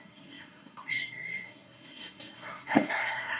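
Animal calls, most likely a bird: a short, steady high note about half a second in, then a louder, longer call with several tones around two and a half seconds in.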